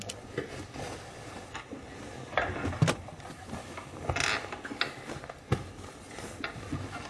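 Small mechanical wind-up alarm clock being wound and set, a run of ratcheting clicks, followed by the rustle of quilts as they are pulled up.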